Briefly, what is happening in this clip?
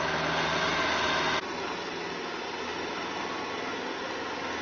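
Diesel tractor engine running under load while driving a rotary tiller through wet paddy mud, its pitch slowly rising and falling. The sound breaks off and jumps suddenly a few times.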